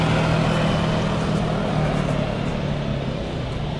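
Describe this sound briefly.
Boeing 777 airliner's jet engines at takeoff thrust as it lifts off and climbs away.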